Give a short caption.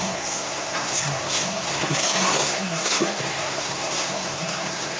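Small electric motor of a motorized cat toy running steadily with a thin whine, its wand sweeping under a fabric cover.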